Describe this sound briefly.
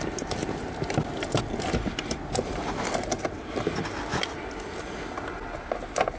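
Irregular metal clicks and clinks of a ratchet on a swivel extension being worked onto a screw at the back of a car's blower motor, up under the dashboard.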